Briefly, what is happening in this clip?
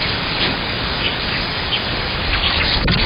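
American robins at the nest giving scattered short, high, downward-sliding chirps over a faint hiss.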